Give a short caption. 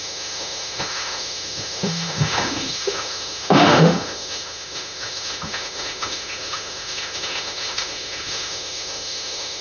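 Kitchen tap running into a sink.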